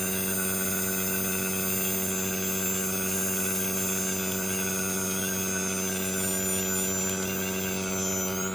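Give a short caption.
Steady electric machine hum: a constant low drone with a faint high whine above it that wavers in pitch now and then.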